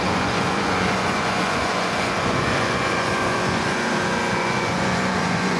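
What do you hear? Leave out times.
Rail-recovery work train rolling slowly past.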